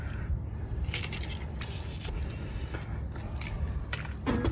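Handling noise from a hand-held phone: scattered small clicks and rustles over a low steady rumble, with a brief voice sound about four and a half seconds in.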